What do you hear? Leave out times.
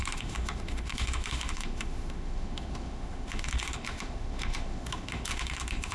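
Typing on a computer keyboard: two runs of quick keystrokes.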